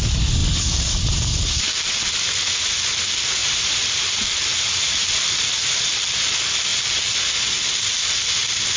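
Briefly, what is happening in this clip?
Beef tongue sizzling on a heavy steel plate over a wood fire, with a low rumble and scattered sharp clicks.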